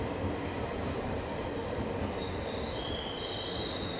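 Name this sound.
passing train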